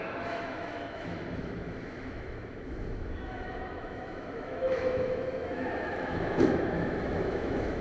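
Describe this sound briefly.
Ice-rink game sound picked up at the goal: a steady low rumble with skates scraping the ice and sticks and puck clacking now and then.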